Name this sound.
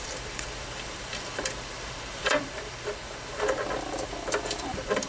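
hermit crab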